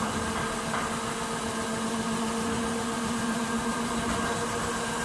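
Servo-driven double-shaft paper slitting rewinder running, winding kraft paper onto its upper and lower shafts: a steady machine hum over an even hiss.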